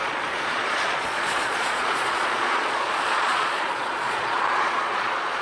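Airbus A320neo's Pratt & Whitney PW1100G geared turbofans running as the airliner rolls along the runway: a steady jet noise that swells and eases a couple of times.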